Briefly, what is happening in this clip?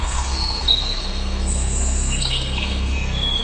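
Several birds chirping and trilling over a steady low rumble.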